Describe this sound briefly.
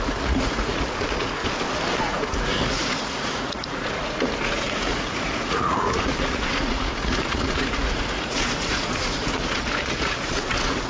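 Vitus E Sommet e-mountain bike rolling down a rocky, gravelly trail: tyres crunching over stones and the bike rattling, with frequent sharp knocks, under the rumble of wind on a bike-mounted action camera.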